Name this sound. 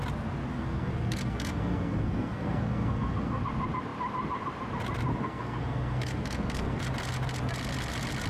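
car engine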